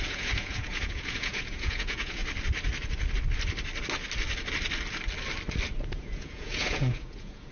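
Thin plastic bag rustling and crinkling as flour is shaken out of it onto sliced liver on a metal tray, then hands scratching and tossing the liver pieces through the flour. A sharp click about four seconds in.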